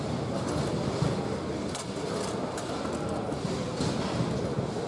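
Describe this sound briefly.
Sharp clacks and knocks of the ball and rods on a Bonzini foosball table during fast play, over a steady background of indistinct voices in a large hall.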